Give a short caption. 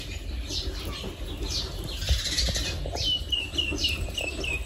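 Small birds chirping in short high notes throughout.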